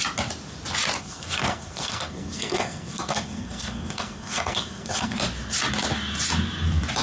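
Tarot cards being shuffled by hand: a faint, irregular string of short card-on-card clicks, two or three a second.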